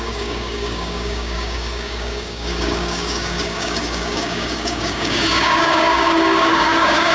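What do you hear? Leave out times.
Robotic CNC router spindle milling EPS foam, a steady whirring cutting noise.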